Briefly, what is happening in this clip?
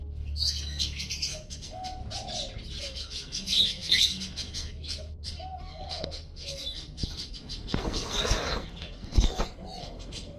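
Pet lovebirds and a cockatiel chirping in quick, shrill bursts.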